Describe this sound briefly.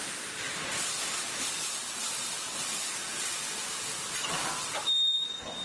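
Automatic reinforcing-mesh resistance welding machine running.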